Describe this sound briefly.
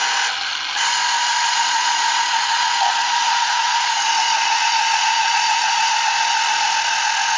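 Porst Reflex ZR 348 Super 8 cine camera's electric motor whirring steadily. It stops and restarts several times, with a sharp click at several of the starts and stops.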